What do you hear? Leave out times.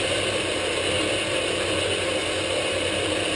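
Dodge Ram's 5.9 L Cummins inline-six turbo-diesel idling with a steady, dense clatter just after a cold start. Its exhaust brake is loading the engine, which fades in as the air system builds pressure.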